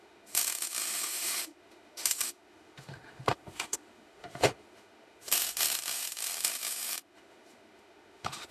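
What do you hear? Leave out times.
Electric arc welding on a steel exhaust pipe.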